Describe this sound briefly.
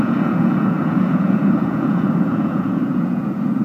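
Radio-controlled scale EC 135 helicopter's JetCat PHT 3 turbine running with its main rotor and fenestron, a steady whine and rotor noise that grows louder as the helicopter comes in low and close.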